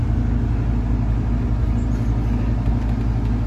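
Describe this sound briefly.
A steady low mechanical drone with a constant pitched hum, unchanging throughout, with a few faint light ticks.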